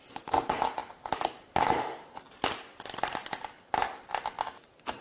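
A chef's knife crunching and cracking through the hard shells of Moreton Bay bugs (slipper lobsters) on a wooden chopping board, in short bursts of crackling about once a second.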